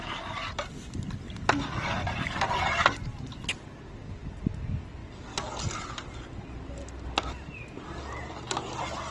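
Metal slotted spatula stirring rice and water in a large steel cooking pot: rough scraping passes along the pot, with several sharp metallic clinks against its side.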